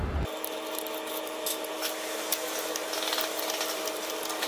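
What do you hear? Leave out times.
Scattered light clicks and taps of hand tools on a tractor's mechanical brake linkage as it is adjusted to pull evenly on both sides.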